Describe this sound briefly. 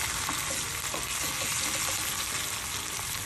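Sliced shallots and dried red chillies sizzling in hot oil in a kadai, with steady crackling, while a wooden spatula stirs them: the tempering for a curry.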